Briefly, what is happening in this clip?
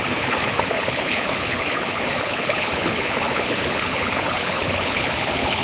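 Small woodland stream flowing over stones and fallen branches: a steady, even trickling rush of water.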